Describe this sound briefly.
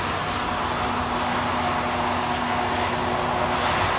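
Mid-train locomotives of a heavy coal train working slowly up a grade, a steady engine drone with several held tones, over the rumble of the passing wagons. It grows slowly louder as the locomotives approach.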